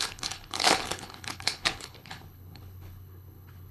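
A 2022 Panini Prizm Football card pack's foil wrapper crinkling as it is torn open and handled, stopping a little over two seconds in, followed by a few faint ticks.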